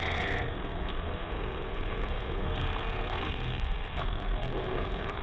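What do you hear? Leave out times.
Dashcam audio from inside a car: steady engine and road noise.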